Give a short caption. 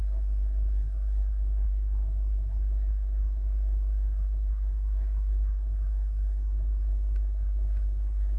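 Loud, steady low electrical mains hum with a ladder of fainter overtones above it, unchanging throughout.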